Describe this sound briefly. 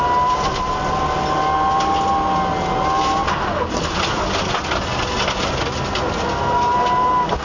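Mitsubishi Lancer Evolution VIII rally car's turbocharged four-cylinder engine running hard at stage pace, heard from inside the cabin, with steady loud road noise and scattered clicks of stones from a gravel surface.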